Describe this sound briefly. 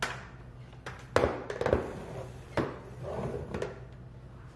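A flat mop swishing and scraping across ceramic floor tiles.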